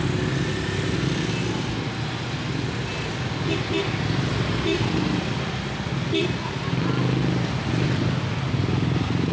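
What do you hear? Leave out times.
Street traffic of small motorcycles and scooters running and passing close by, with the steady hum of their engines and people's voices chattering.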